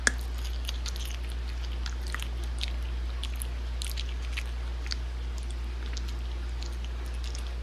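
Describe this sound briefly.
Two-toed sloth chewing blackberries: irregular small clicks and smacks from its mouth.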